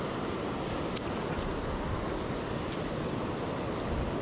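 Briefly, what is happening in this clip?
Surf breaking and washing over a rocky reef, with wind rumbling on the microphone.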